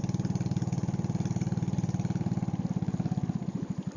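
Small boat's outboard motor running with a rapid, even beat, slowing down over the last second or so.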